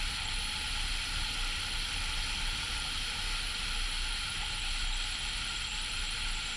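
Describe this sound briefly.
Volvo FH16 700 truck on the move at a steady speed: its 16-litre inline-six diesel running evenly under a constant hiss of road and wind noise.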